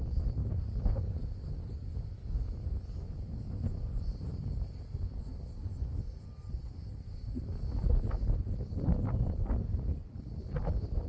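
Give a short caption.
A steady chorus of cicadas buzzing with an even pulse, over a low, gusting wind rumble on the microphone.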